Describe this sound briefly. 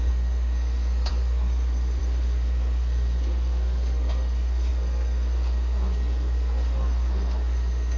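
Loud, steady low hum with an even hiss above it, unchanging throughout; faint talking is barely heard beneath it.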